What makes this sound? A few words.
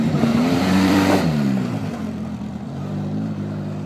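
engine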